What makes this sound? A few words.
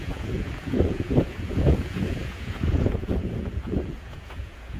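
wind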